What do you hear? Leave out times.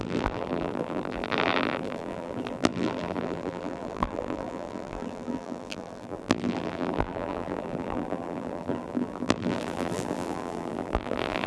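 Fireworks display.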